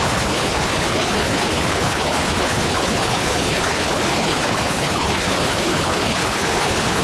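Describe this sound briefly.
Steady, loud rush of floodwater pouring out of the Three Gorges Dam's spillway outlets.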